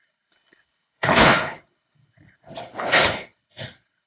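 Microwave door being swung shut, with one loud clunk a little over a second in, then a second, quieter knock about three seconds in and a faint tick just before the end.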